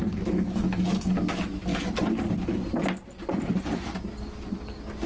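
A clear plastic bucket scraping and knocking over wooden deck boards, pushed about by a Bernese Mountain Dog puppy with his head inside it as he tries to get at the ball in it. There are many sharp knocks over a rough scraping sound, with a short lull about three seconds in.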